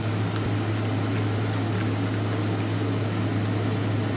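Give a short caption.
Steady low hum of room noise with quiet food-handling sounds.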